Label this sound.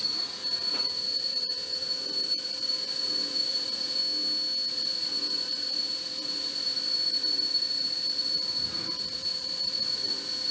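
CNC mill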